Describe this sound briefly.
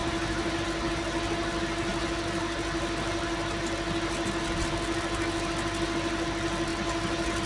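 Steady, unchanging hum with a constant hiss beneath it.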